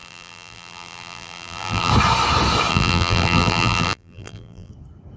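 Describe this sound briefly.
Belt grinder's abrasive belt grinding a steel straight-razor blade made from a bearing.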